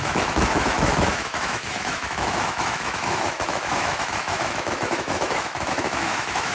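A long string of firecrackers going off: a rapid, continuous crackle of bangs that cuts off suddenly at the end.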